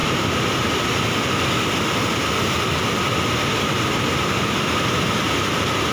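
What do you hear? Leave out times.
Roar of floodwater released through a dam's open spillway gates, churning white over boulders below the dam. It is a loud, steady rush with no breaks.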